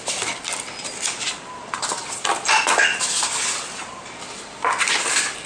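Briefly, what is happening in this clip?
Paper and card handling.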